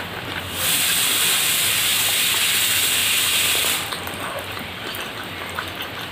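Close-up eating sounds of fingers mixing rice and curry on a steel plate, with faint small clicks and chewing. A steady hiss starts about half a second in and cuts off about three seconds later, and it is the loudest thing heard.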